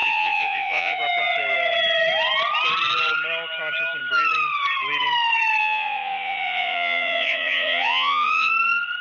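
Police siren on the wail setting: it rises quickly, holds briefly, then falls slowly over several seconds, repeating about every five and a half seconds, with two rises, one early and one near the end.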